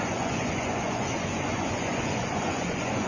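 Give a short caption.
A Pakistan Railways passenger train's coaches passing close by at speed, giving a steady loud rush of wheels on rail and air.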